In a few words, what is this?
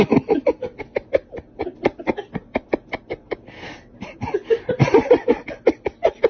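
laughter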